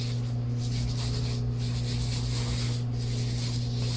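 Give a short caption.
A steady low hum runs throughout. Over it come soft, repeated swishing strokes of a paint roller and brush on a wall, with a few faint taps.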